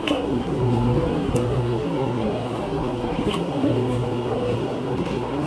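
Electric fan running with a steady hum, with a few faint soft clicks and mouth sounds from eating food by hand.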